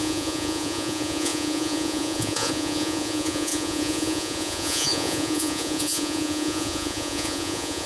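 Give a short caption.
A steady hum under scattered handling clicks and knocks as welding gloves go on and a TIG welding torch is lifted off a steel workbench.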